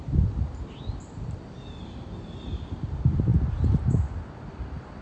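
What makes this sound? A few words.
outdoor ambience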